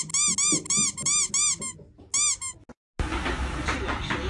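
A rapid run of identical high-pitched squeaks, about four a second, each rising and falling in pitch; they break off about two seconds in, with a few more just after. A little past three seconds the sound cuts to a steady clattering noise.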